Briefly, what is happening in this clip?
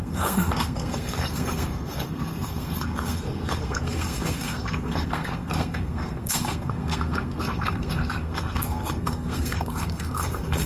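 Close-miked eating.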